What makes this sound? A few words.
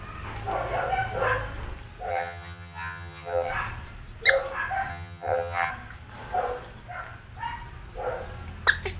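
monkey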